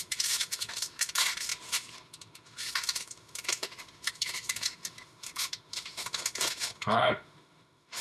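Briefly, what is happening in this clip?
Foil wrappers of 2020 Bowman baseball card packs being torn open and crinkled by hand, in spells of crackling separated by short pauses.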